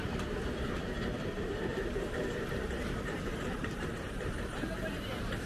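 Busy city street ambience: a steady rumble of traffic with indistinct voices of passers-by.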